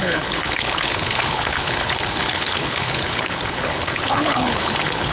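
Hot oil crackling and popping as food deep-fries in a basket, a dense patter of small pops.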